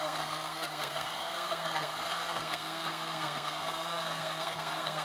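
Countertop blender running continuously, a steady motor hum with a higher whine, as it blends milk, apple and dates into a smoothie.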